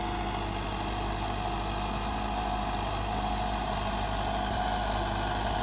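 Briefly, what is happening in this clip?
Massey Ferguson 375 tractor's four-cylinder diesel engine running steadily as it pulls a cultivator through the soil, growing slowly louder as it approaches.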